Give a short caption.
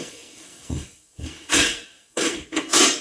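Irregular knocks and clatter of plastic toys being handled, a toy toothbrush and a toy vacuum cleaner.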